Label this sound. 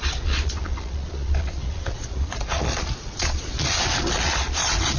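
glue stick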